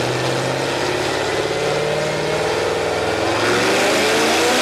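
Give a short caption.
Corvette V8 swapped into a G2X roadster running on a chassis dynamometer, its exhaust note and the dyno roller noise rising and falling as the engine is revved.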